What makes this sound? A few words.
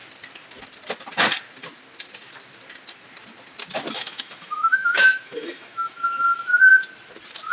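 whistling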